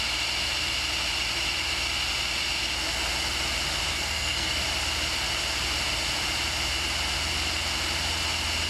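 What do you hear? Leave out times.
Steady running of the aircraft carrying the camera, heard from on board: a constant high whine over a low hum, with no change in pitch or level.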